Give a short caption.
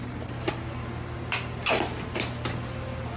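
Metal cooking utensils clinking and scraping against a large steel wok as a mass of rice noodles is tossed, in irregular sharp knocks that come in small clusters, over a steady low hum.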